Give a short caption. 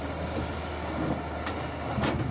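Hitachi hydraulic excavator's diesel engine running steadily under load, with repeated knocks and clatter of large stones as the bucket pushes and rakes loose rock.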